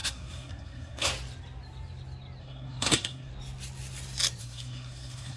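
Hand pruners snipping colocasia (elephant ear) stalks: a handful of sharp clicks at irregular intervals, the loudest about a second in and just past two and a half seconds in.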